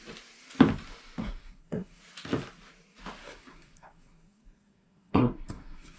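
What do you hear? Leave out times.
Irregular metallic clanks, knocks and scrapes as a Cubic mini wood stove and hand tools are handled on a stone hearth slab.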